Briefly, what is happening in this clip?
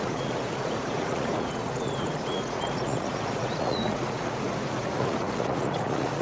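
Steady rushing of a stony mountain river.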